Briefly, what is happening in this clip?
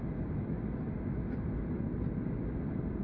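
Steady cabin noise inside a Boeing 737-800 in flight: a constant low rumble of its CFM56-7B engines and the airflow over the fuselage, heard from a seat behind the wing.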